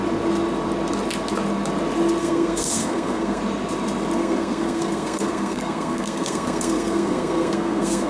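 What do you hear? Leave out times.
Rolled-ice-cream machine's refrigeration unit running with a steady hum.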